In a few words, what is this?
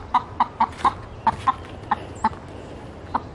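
chicken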